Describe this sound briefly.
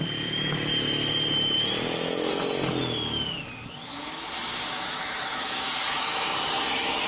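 Electric snowblower running steadily.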